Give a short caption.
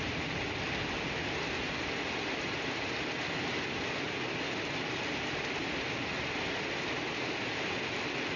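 Steady rain falling on leafy undergrowth, an even hiss of drops.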